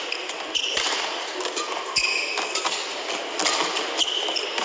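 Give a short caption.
Badminton rally: sharp racket strikes on the shuttlecock at irregular intervals, with short high squeaks of shoes on the court mat, over the murmur of an arena crowd.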